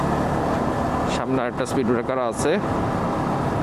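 Yamaha MT-15's single-cylinder engine running steadily as the motorcycle cruises, with a constant rush of road noise. A voice speaks briefly in the middle.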